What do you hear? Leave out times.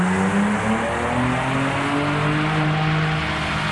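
Ford Bronco Raptor's twin-turbo 3.0-litre V6 running hard on a chassis dyno, the engine note rising and falling in pitch.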